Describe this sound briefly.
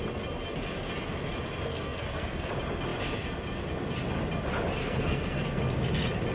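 A slow freight train of empty gondola cars rolling by, with knocks from the wheels over the rail joints.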